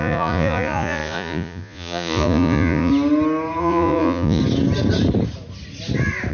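Dairy cows mooing: two long moos, the first at the start and the second beginning about two seconds in, each held at a fairly steady pitch.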